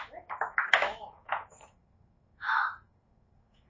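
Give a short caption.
A young girl's voice in short bursts of talk and exclamation.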